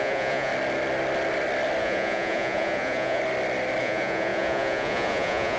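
Small aircraft engine running steadily in flight, heard from on board with air rushing past. About four and a half seconds in, the engine note shifts as its lower tones fade.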